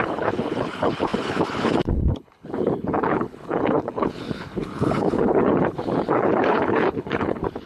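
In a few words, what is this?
wind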